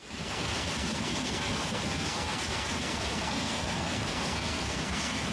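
ICF passenger coach running at speed: a steady, loud rumble and rattle of wheels on the track, heard from inside the coach. The sound cuts out for a moment about a third of half a second in, then carries on unchanged.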